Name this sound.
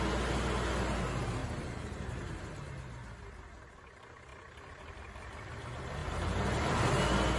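diesel engine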